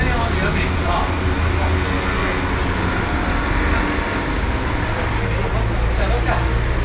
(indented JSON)
{
  "title": "Taipei city, Taiwan - Small shops",
  "date": "2012-11-12 13:47:00",
  "latitude": "25.03",
  "longitude": "121.55",
  "altitude": "19",
  "timezone": "Asia/Taipei"
}